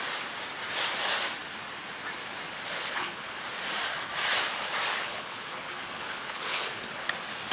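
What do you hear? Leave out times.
Dry twigs rustling and snapping as they are handled and pushed into a small steel wood stove's firebox.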